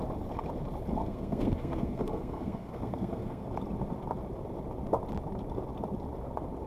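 Suzuki Jimny driving slowly over a loose gravel and stone riverbed track, heard from inside the cabin: a steady low rumble of tyres and drivetrain, with scattered small clicks of stones under the wheels.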